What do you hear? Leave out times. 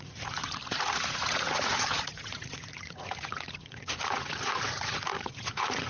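Grainy red dirt block crumbling in wet hands over a tub of water, with crumbs and wet grit dropping and trickling into the water. It comes as a run of many small crackles and splashes with a few brief pauses.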